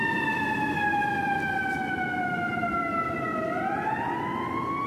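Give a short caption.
Emergency vehicle siren wailing.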